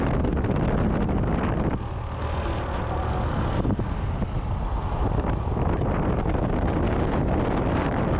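Motor scooter riding along at speed: heavy wind buffeting on the action camera's microphone over the scooter's running engine. About one and a half seconds in, the rumble thins to a hissier wind noise for about two seconds, then the buffeting returns.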